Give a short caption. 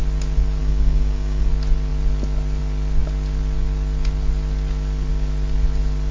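A wooden stick scraping crumbled coating off a circuit board, faint scratchy ticks over a steady low hum. Three short, loud bursts of breathy noise break in.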